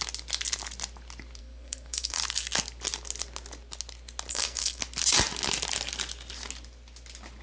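A foil trading-card booster pack being torn open by hand: crinkling and crackling of the foil wrapper with sharp rips, the loudest rip a little past the middle.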